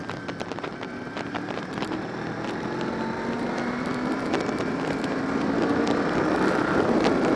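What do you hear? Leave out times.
Honda VFR750's V4 engine pulling hard.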